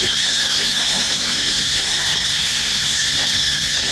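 Steady, high-pitched drone of insects.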